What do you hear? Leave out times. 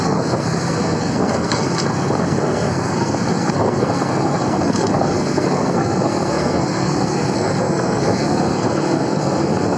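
Steady drone of vehicle engines at road speed, with wind noise on the microphone.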